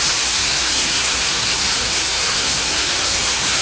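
Pressure-washer jet spraying water onto the rear of an SUV: a steady hiss.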